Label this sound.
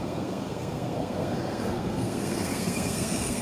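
panoramic head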